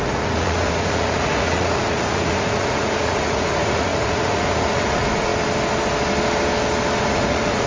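Steady machinery noise: a constant motor hum with several steady tones over an even hiss, unchanging throughout.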